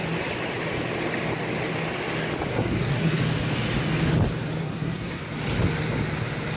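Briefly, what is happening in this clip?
Motorboat engine running with a steady hum, mixed with wind buffeting the microphone and water splashing.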